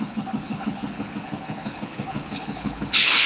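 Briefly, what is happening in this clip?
Diesel coach engine idling with a steady fast throb, slowly getting louder, heard at an open rear engine bay of a Yutong bus.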